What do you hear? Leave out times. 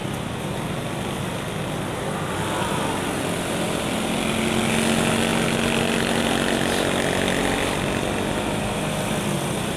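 Motorcycle engine running as the bike rides through traffic, with wind rush on the mounted camera's microphone.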